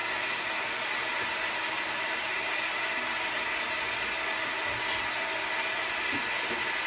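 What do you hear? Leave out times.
Personal bullet-style blender motor running steadily while blending a smoothie with frozen banana and ice.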